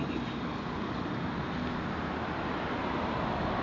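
Steady rumble of vehicle engines and street traffic, with no distinct events.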